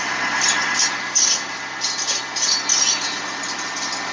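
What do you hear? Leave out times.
Valtra 785 tractor's diesel engine running steadily, driving a boom-mounted rotary saw head.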